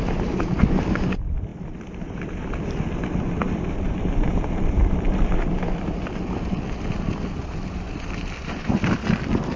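Wind rushing over the microphone of a mountain bike in motion, with tyre rumble and small rattles from rolling along the trail. The wind noise thins out about one and a half seconds in.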